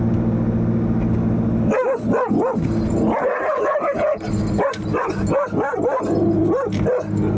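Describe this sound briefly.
Standard poodle barking and yipping in a car cabin.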